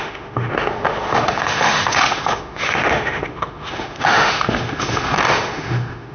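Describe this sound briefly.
Pages of a hardcover picture book being turned and handled: paper rustling and flapping.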